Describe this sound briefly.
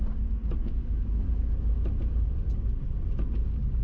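Inside the cabin of a 2005 Subaru Forester X driving on snowy streets: a steady low road-and-tyre rumble under the hum of its 2.5-litre flat-four engine, whose note shifts in steps. Frequent sharp clicks and knocks sound over it.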